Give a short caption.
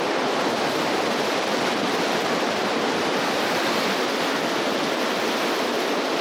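Sea surf from swell waves breaking on the beach: a continuous rushing wash that rises a little in level now and then.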